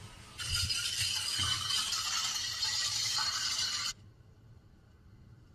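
Battery-powered mini desktop vacuum cleaner running and sucking up scraps of paper, a steady hiss with the scraps rattling as they are drawn in. It switches on about half a second in and cuts off suddenly about four seconds in.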